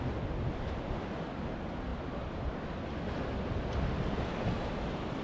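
Sea waves washing against a rocky shore, steady, with wind rumbling on the microphone.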